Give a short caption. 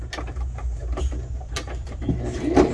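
Sewing machine stitching a straight seam along the edge of a paper piece.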